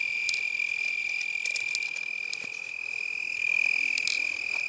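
An insect's continuous high-pitched trill, made by vibrating its raised wings, which the uploader takes for a lacewing's; it sounds like a tree frog. A few faint clicks and rustles sound over it.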